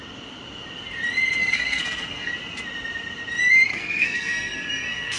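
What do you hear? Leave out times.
London Overground Class 710 electric train running into the platform.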